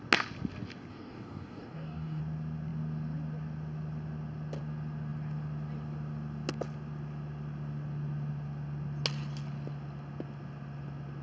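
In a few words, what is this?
softball glove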